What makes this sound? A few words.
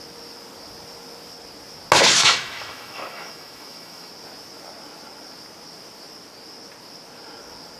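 rifle shot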